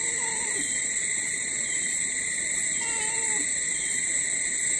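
Domestic cat meowing twice, two short calls about three seconds apart, over a steady high-pitched whine.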